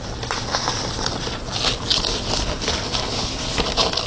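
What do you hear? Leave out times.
Paper and craft materials being handled.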